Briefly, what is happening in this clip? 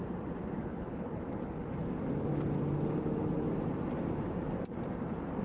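Inside the cabin of a 1988 Buick Electra Estate wagon on the move.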